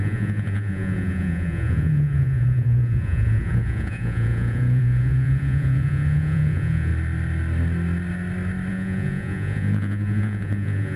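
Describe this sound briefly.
A 2-litre saloon stockcar's engine heard loud from inside the cockpit while racing, its pitch climbing on each straight and dropping as the driver lifts for each corner.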